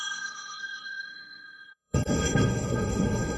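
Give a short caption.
Phone clock alarm tone.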